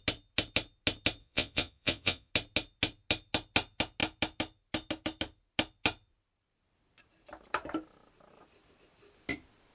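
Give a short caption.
Hammer tapping on a flat metal bar held against a gearbox shaft and gear to drive them home in an Adler MB250 motorcycle engine's crankcase.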